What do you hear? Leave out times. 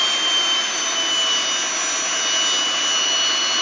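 A Rock&Rocker 8.5-inch jobsite table saw's 15-amp motor switched on.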